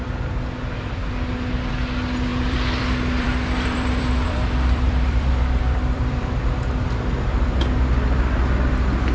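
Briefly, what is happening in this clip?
Street traffic.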